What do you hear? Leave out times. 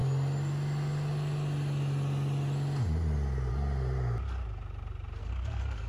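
Lifted Dodge Ram pickup's diesel engine held at high, steady revs under heavy load while towing a box trailer, with the tyres spinning.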